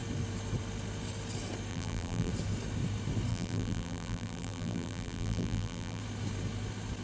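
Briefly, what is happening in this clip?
Excavator engine and hydraulic system running steadily, driving a hydraulic earth-auger drill.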